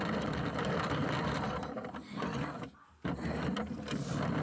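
Loud rustling and scraping of a phone being handled on the move, its microphone rubbing against clothing, with a brief break about three seconds in.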